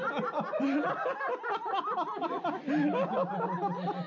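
Several people laughing close by, overlapping chuckles and giggles.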